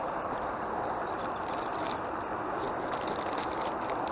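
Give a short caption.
River water rushing over a ford, a steady even rush.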